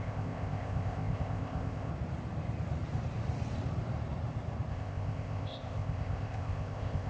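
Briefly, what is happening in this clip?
Rice combine harvester's diesel engine and threshing machinery running steadily in a paddy field.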